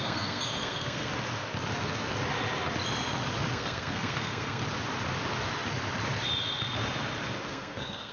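Many basketballs dribbled at once on a hardwood gym floor, making a dense clatter of overlapping bounces. Short high sneaker squeaks cut through now and then. The dribbling thins out near the end.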